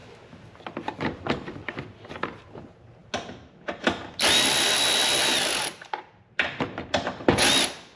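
Cordless electric ratchet running a bolt into the Can-Am Defender's headlight bezel, not yet tightened down: one steady motor whine lasting about a second and a half, then a second short burst a couple of seconds later. Light clicks and knocks come before, as the bezel and bolt are handled.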